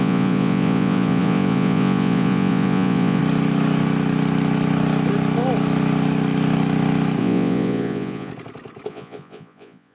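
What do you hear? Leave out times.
Briggs & Stratton Intek engine on a Coleman Elite Series portable generator, pull-started after about three years of sitting.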